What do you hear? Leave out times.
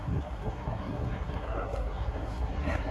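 Indistinct chatter of a group of people over a steady low rumble.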